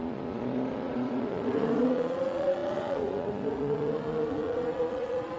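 Car engine accelerating through the gears: its pitch climbs steadily, drops at an upshift about two and a half seconds in, then climbs again to another shift at the end.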